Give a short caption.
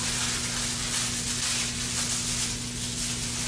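Clear plastic wrapping crinkling and rustling as it is handled around a small bottle, with several sharper crackles.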